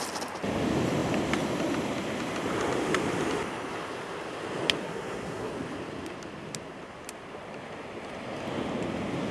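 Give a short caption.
Sea surf breaking and washing on a shingle beach, with wind on the microphone. The wash swells and fades, and its loudness jumps suddenly several times from one stretch to the next.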